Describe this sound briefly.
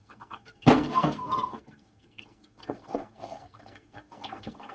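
Light scraping and ticking of a steel plate and a utensil against a plastic mixing bowl as dry sattu flour is tipped in and stirred through grated radish.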